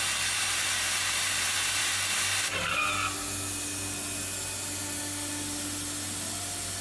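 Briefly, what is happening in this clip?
Taylor CNC capacitor-discharge stud welder running its automatic cycle.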